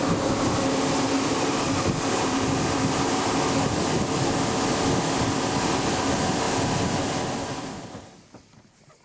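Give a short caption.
Johnson 120 HP outboard motor on a 19-foot deck boat running at a steady cruising speed, with loud wind and water rush over the hull.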